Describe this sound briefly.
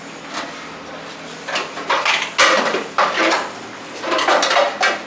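Cups and dishes clattering and knocking against each other and a stainless steel sink as they are handled.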